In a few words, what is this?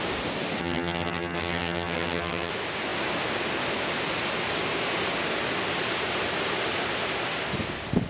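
waterfall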